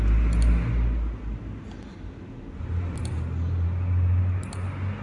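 A few scattered computer mouse clicks over a low, wavering background rumble.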